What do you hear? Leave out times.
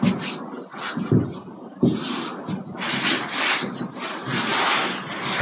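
Rustling and scraping of a child's clothes and body against a rolled-up rug and a wooden floor as he wriggles through the rug, with irregular soft bumps.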